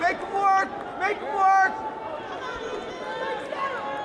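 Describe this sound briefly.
Crowd murmur in a wrestling arena, with men shouting short loud calls.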